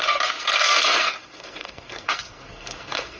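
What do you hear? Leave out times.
Honey-coated peanuts poured from a foil pouch, clattering onto a stainless steel tray.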